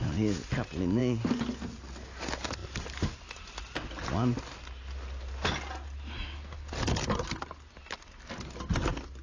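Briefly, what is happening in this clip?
Gloved hands rummaging through a wheelie bin of recycling: cans and glass bottles clink and knock together amid rustling plastic bags and packaging, in frequent short clatters throughout.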